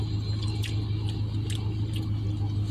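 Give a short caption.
Steady low hum of a vehicle engine idling, heard from inside the cab, with scattered light clicks and rustles of eating from a plastic fork and takeout noodles.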